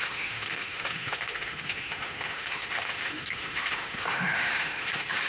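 Scattered sharp metallic clinks and scrapes of a steel spatula against a plate and an iron kadai, the sharpest about three and a half seconds in, over a faint steady sizzle of rice tikkas frying in oil.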